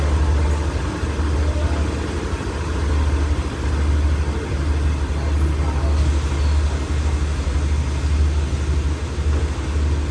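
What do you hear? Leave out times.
Wind buffeting the microphone: a loud low rumble that pulses unevenly.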